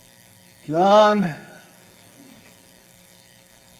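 Steady electrical mains hum from the sound system. About a second in, a man makes one short drawn-out vocal sound of about half a second.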